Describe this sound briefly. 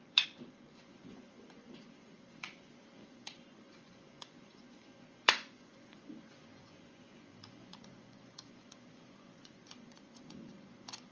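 Two-piece rubberized plastic iPhone 3G case being snapped onto the phone: sharp plastic clicks.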